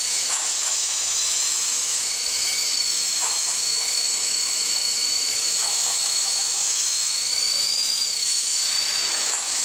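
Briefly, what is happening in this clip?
Small RC helicopter hovering: its motor's high whine rises and dips in pitch with the throttle over the steady rush of the rotor blades.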